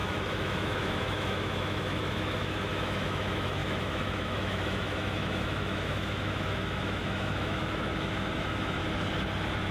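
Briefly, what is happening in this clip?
Claas Jaguar 850 forage harvester running under load as it cuts and chops standing maize: a loud, steady engine drone with a constant hum and the rush of the crop through the chopper.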